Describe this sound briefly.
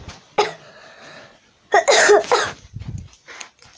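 A person coughing.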